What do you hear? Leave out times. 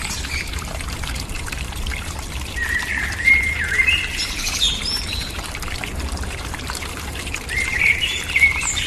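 Small stream of water trickling from a spout into a pool.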